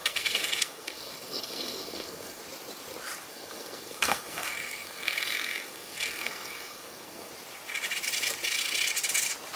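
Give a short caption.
Graphite pencil scratching across drawing paper in short bursts of rapid shading strokes, with two sharp knocks between them.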